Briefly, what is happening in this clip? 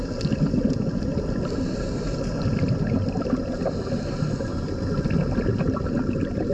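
Underwater ambience picked up through the camera's underwater housing: a steady, muffled rumble of water with air bubbling from the sea-walker helmets' air supply.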